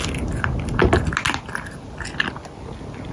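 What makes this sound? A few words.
cat eating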